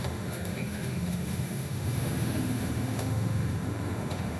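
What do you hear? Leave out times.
Steady low engine-like rumble.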